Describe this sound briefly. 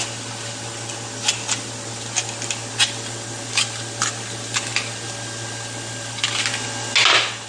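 Kitchen knife striking a wooden chopping board while a red bell pepper is sliced.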